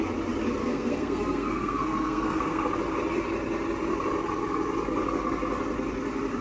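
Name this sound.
truck engine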